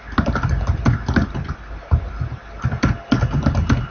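Typing on a computer keyboard: a quick, uneven run of key clicks with a short pause about halfway through.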